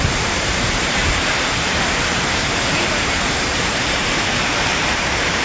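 Steady, even rushing hiss of rain falling, with no breaks or single hits.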